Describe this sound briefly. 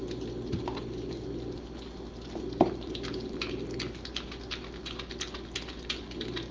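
A Pembroke Welsh Corgi gnawing and tearing raw meat off a buffalo rib bone: a run of wet clicks and snaps of teeth on meat and bone.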